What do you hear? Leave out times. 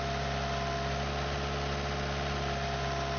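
Case 580E backhoe's diesel engine running steadily while the backhoe arm swings, with a steady whine on top.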